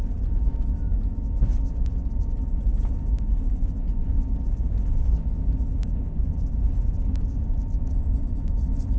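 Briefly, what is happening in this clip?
Jet engines of a Citilink Airbus A320 at takeoff power, heard from a window seat inside the cabin.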